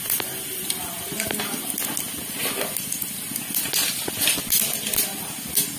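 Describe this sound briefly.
Whole spices (bay leaves, shahi jeera and cardamom pods) frying in hot oil in a steel kadai: a quiet sizzle with irregular sharp pops and crackles.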